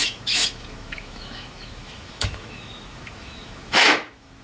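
Aerosol carburetor cleaner sprayed through its straw onto small carburetor jets in two short hisses, then a light click. Near the end comes one louder, brief rush of air.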